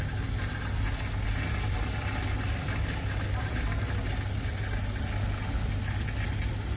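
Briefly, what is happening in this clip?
Steady low hum of a large indoor atrium's room ambience, with a faint murmur of distant voices.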